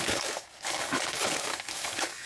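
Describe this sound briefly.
Gift-wrapping paper being handled and crumpled: soft, intermittent rustling and crinkling in short spells.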